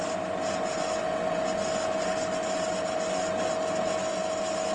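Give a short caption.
HAAS TL1 CNC lathe running.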